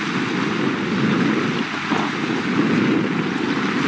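Small waves washing and lapping against the shore in a steady rush of water noise.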